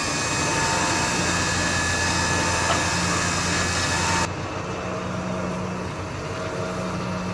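Truck-mounted electric winch running, paying out its cable. It starts with a click and runs with a steady whir and whine, then stops abruptly about four seconds in. The pickup's engine idles under it throughout.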